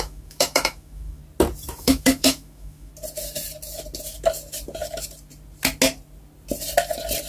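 Light taps and clicks of a plastic food-chopper bowl being knocked and shaken over a glass mixing bowl, with two stretches of soft scraping as dry ground Oreo biscuit crumbs slide out.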